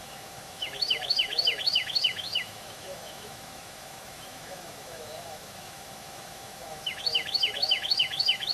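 A small songbird calling: two quick runs of about seven sharp, down-slurred chirps, about four a second, the first about half a second in and the second near the end.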